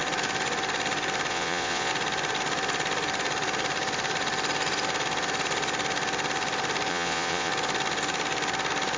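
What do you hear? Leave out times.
Film projector running: a steady mechanical whir with a constant hum and hiss.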